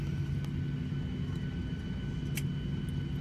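Steady cabin noise inside a Boeing 737-800 on the ground after landing, its engines at idle: a constant low hum with a faint high whine, and one small click about two and a half seconds in.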